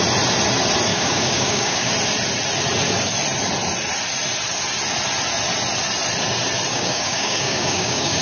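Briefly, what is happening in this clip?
Oxy-fuel rosebud heating torch burning with a steady hiss as its flame is held on a steel exhaust pipe, heating it red hot to widen the pipe end.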